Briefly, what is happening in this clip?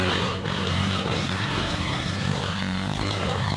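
Tractor engines running hard under load, a deep steady engine sound.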